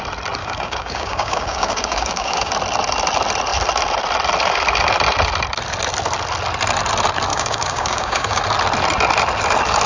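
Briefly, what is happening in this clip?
Toy RC monster truck's small electric motor and plastic gearbox whirring as it drives, with a grinding, ratchet-like chatter.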